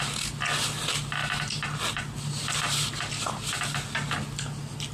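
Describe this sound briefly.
Close eating sounds: chewing and lip-smacking with many short wet mouth clicks, over a steady low hum.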